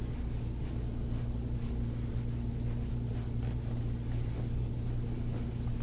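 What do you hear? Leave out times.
A steady low electrical hum with a low rumble beneath it, unchanging throughout.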